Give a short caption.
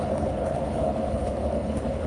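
ČD class 842 diesel railcar running at speed, its engine drone and wheel-on-rail noise heard from the driver's cab.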